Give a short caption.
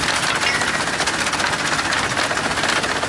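Soil screening machine running steadily, with stones and clods rattling over its mesh and star-roller screens and an engine running underneath.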